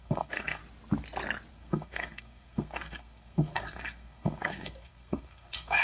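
A person gulping a drink from a can, close to the microphone: a string of short wet swallows about every half second to a second. Near the end a louder breathy exhale as the can comes down.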